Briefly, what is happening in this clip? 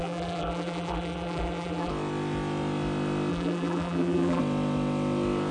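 A 50 Hz sine test tone played through a loudspeaker by a C-Audio RA3001 power amplifier into 5.5 ohms: a steady low hum rich in overtones.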